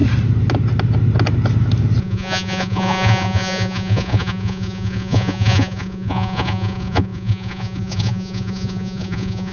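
Scattered clicks and short scrapes of a stubby screwdriver and gloved hands working loose the last screw of a plastic HVAC blend door actuator, with sharper clicks about six and seven seconds in, over a steady low hum.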